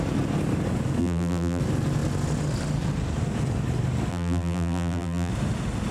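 Slow, congested road traffic: motor scooters and motorcycles passing close by at low speed, their engines running in a steady mixed hum.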